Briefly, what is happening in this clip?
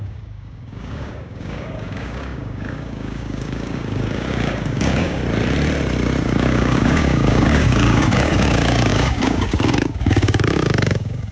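Dirt bike engine revving hard and easing off again and again as it is ridden off-road.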